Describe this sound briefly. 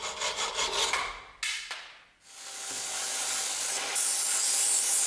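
Rough rasping strokes on wood.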